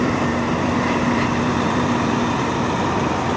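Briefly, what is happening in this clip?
Diesel semi-truck engine running as the tractor pulls a tanker trailer slowly past, with a steady low drone over road noise.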